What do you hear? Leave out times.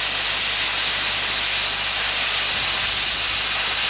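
Standing LMS Stanier Class 5 4-6-0 steam locomotive No. 5231 hissing steam steadily.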